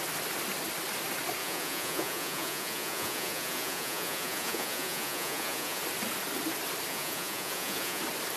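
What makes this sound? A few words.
stream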